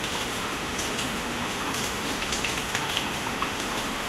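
Steady rain falling, with individual drops heard as scattered ticks.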